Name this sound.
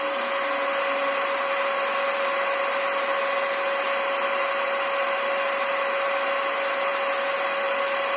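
motor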